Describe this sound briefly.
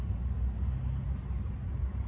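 Wind buffeting the microphone: a steady low rumble that flutters unevenly.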